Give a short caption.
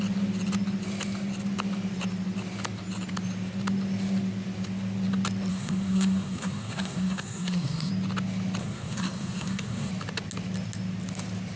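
A Victorinox Fieldmaster Swiss Army knife blade shaving and scraping a resinous fatwood block: a run of short, crisp scraping clicks as the curls come off.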